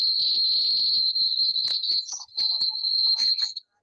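Loud, steady high-pitched whistling tone with scattered clicks, cutting off suddenly near the end.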